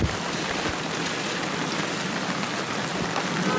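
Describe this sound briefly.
Steady rain falling.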